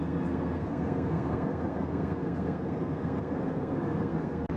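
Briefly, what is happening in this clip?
Steady jet airliner cabin noise in flight: the even drone of the engines and rushing air, with a few steady hum tones running through it.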